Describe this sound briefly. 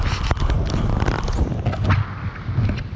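Airflow buffeting the camera microphone in flight under a paraglider, a steady low rumble.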